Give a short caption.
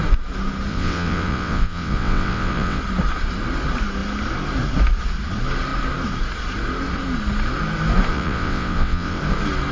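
Jet ski engine running at speed, with many short thumps throughout.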